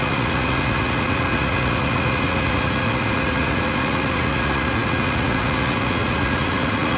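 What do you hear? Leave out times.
Heavy diesel machinery engine running steadily at a constant speed, a continuous even drone with no crashes of falling debris.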